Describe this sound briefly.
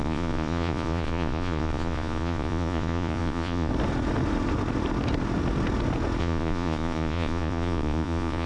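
KTM 450 EXC Six Days' single-cylinder four-stroke engine running under way at a steady pitch, with low wind rumble on the microphone.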